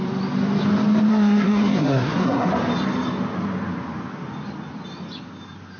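A motor vehicle driving past: loudest about a second in, then fading away slowly over several seconds.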